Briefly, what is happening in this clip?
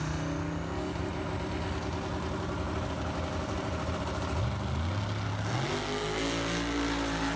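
Drag-racing cars' engines running roughly on the starting line.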